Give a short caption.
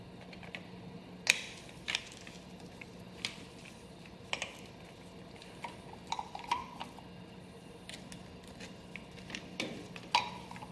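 Hand screwdriver turning the small screws that hold a plastic amber marker-light lens to its housing.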